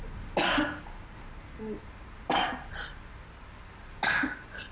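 A woman coughing three times, about two seconds apart, each cough followed by a smaller one.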